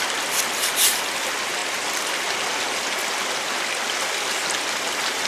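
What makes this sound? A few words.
stream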